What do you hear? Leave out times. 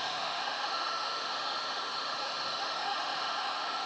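Scattered light clicks and rustles of small parts being handled.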